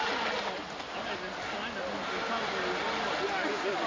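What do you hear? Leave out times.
Shallow river rushing steadily over rocks, with people's voices talking over it.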